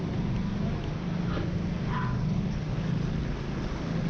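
Steady rumble and hiss of a bicycle riding through shallow floodwater, heard from a camera on the bike: tyres swishing through the water under wind rumble on the microphone.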